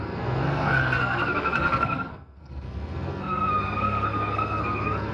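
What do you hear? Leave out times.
Chevy S10's 4.3-litre V6 idling steadily.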